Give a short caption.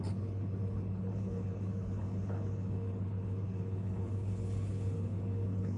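Diesel engine of a large tracked excavator running steadily under load, heard from inside the cab as it digs and swings.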